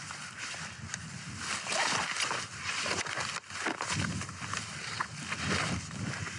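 A backpack being closed and swung onto the back: fabric and straps rustling, with sharp clicks and knocks of buckles and gear, then footsteps on grass.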